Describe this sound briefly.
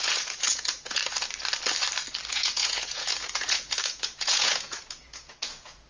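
Foil booster pack wrapper crinkling and tearing as it is opened by hand.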